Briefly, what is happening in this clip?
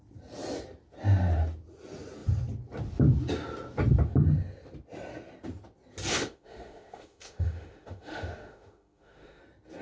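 A man's heavy, irregular breathing and wheezing gasps from exertion deep into a 100-rep bodyweight workout, with a few dull thumps.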